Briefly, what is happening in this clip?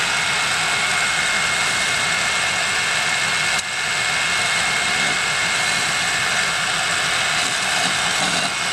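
Wood lathe running steadily while a hand-held turning tool cuts a spinning wooden spindle, with an even hiss and a steady whine.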